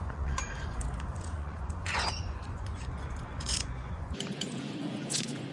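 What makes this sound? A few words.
grafting tape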